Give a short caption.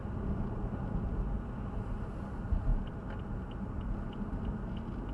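Road and engine noise inside a moving car, a steady low rumble.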